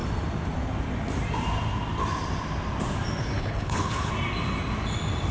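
Pickleball paddles popping against the plastic ball during a rally, a few sharp hits spaced a second or two apart, echoing in a large hall over steady background noise and chatter from other courts.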